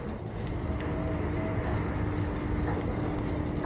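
Wind on the microphone and tyre rumble from a moving bicycle, a steady low noise, with a faint steady hum running under it.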